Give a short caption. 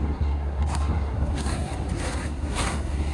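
Footsteps on a dirt woodland trail.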